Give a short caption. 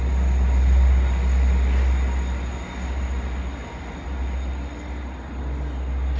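Long Island Rail Road DE30AC diesel-electric locomotive pushing a departing push-pull train, its diesel engine giving a heavy low rumble.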